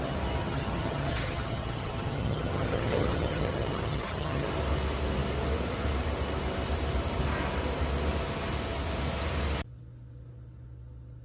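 Eccentric-weight exciter motor of an HB3000+ vibratory stress relief system running at about 4,270 rpm on a welded steel frame: a steady hum with a thin high whine over it. About nine and a half seconds in it cuts abruptly to a much quieter low hum.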